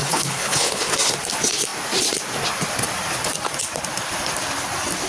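Irregular light knocks and clatters of particleboard flat-pack panels and small parts being picked up and handled, a few sharp taps among softer rustling.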